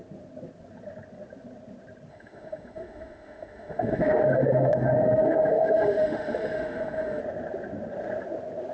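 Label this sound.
scuba bubbles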